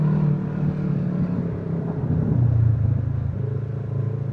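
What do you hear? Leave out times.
Side-by-side ATV engine running while driving a rough dirt trail.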